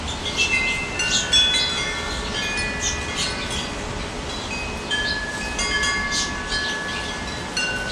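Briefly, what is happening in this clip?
Wind chimes ringing gently, many clear overlapping tones sounding and dying away one after another, with short bird chirps scattered throughout.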